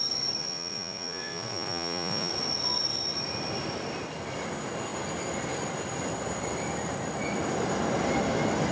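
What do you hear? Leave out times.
Freight train of covered car-carrier wagons rolling past at close range: a steady, loud rumble of steel wheels on rail.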